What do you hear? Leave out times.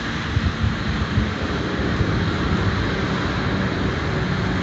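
Street traffic ambience: cars driving on a wet, snow-covered road, a steady hiss of tyres and engine noise.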